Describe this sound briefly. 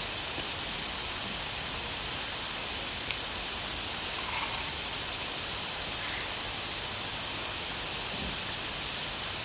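Crickets chirring in one steady high-pitched trill, over a faint even hiss.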